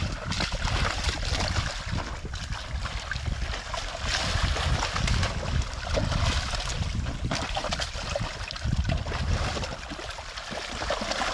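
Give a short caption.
Carabao wallowing in a muddy water-filled paddy channel.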